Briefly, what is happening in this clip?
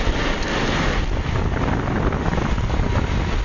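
Wind buffeting the microphone of a camera on a bicycle riding at speed: a loud, steady rumbling rush of air.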